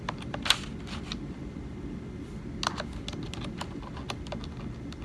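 Computer keyboard being typed on: irregular light key clicks with a couple of louder strikes, over a low steady room hum.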